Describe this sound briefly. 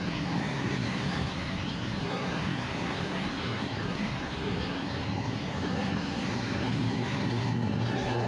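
A large intercity coach's diesel engine pulling away, its note rising and falling as it gathers speed, over a steady hiss of traffic on a wet road.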